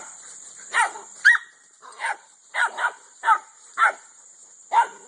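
A puppy barking in short, sharp barks, about ten at an uneven pace, with one higher-pitched yip about one and a half seconds in.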